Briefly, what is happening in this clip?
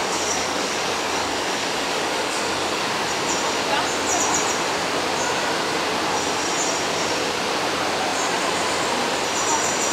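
Rainforest-hall ambience: a steady soft hiss.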